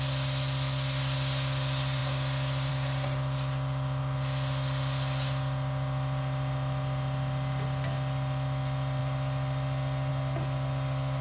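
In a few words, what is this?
plasma cutter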